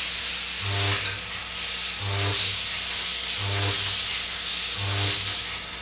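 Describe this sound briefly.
CNC machine spot-drilling and chamfering holes in steel with a Nine9 W-type 145°/90° NC spot drill at 6000 rpm under flood coolant.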